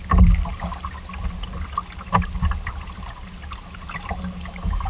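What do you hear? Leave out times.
Kayak paddling on calm water.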